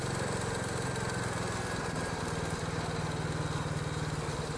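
Royal Enfield Classic 350's single-cylinder engine running steadily at low road speed through a Hitchcock's de-cat exhaust pipe, heard from on the bike, easing off slightly about two seconds in.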